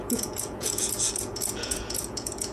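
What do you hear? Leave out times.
Several battery-powered robotic swimming fish toys running in a sink of water, their tail motors making a fast mechanical ticking.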